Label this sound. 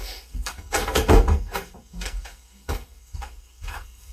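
rummaging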